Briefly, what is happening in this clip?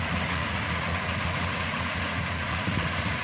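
Corn combine harvester running steadily as it harvests.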